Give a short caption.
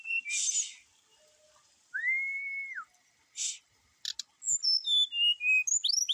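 Brown-chested jungle flycatcher singing.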